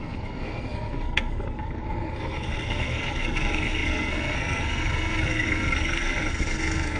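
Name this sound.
wood lathe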